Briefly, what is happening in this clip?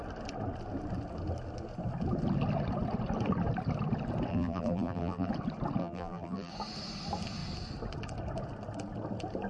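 Scuba diver breathing through a regulator, heard underwater.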